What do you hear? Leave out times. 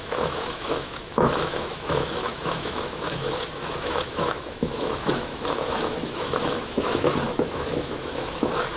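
Wooden spoon stirring a thick starch-and-butter paste in a metal bowl while it roasts over heat: soft, irregular scraping and small clicks against the metal.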